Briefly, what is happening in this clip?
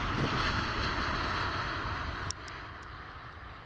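Boeing 787-9 Dreamliner's jet engines at climb power just after takeoff: a loud, steady rumble and roar of jet noise.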